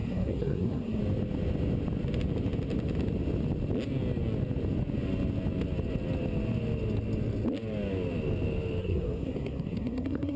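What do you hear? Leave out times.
KTM 200 EXC supermoto's two-stroke single-cylinder engine running under way, heard from the bike itself. Several times the revs climb and drop back in steps as it pulls up through the gears.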